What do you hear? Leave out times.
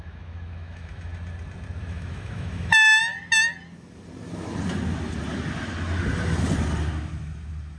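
VT98 diesel railbus approaching, its engine drone growing louder.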